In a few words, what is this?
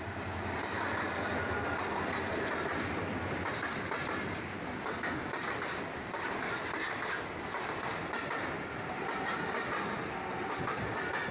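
freight train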